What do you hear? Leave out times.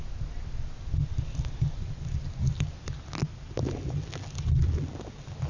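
Stickers being pressed onto and peeled off a microphone up close: irregular sticky crackles and taps with soft thumps of handling.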